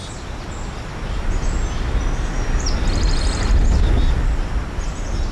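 Outdoor ambience: birds chirping over a low rumbling noise that swells to its loudest about three and a half seconds in.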